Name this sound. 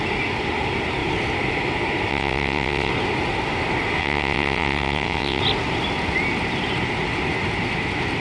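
ambient noise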